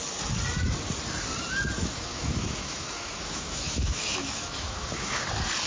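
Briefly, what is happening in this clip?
Garden hose spraying water onto a freshly ground concrete slab, a steady hiss of spray, with a few low thumps.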